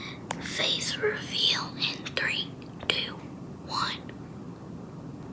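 A girl whispering a few words close to the microphone, with a few light clicks mixed in. The whispering stops about three and a half seconds in.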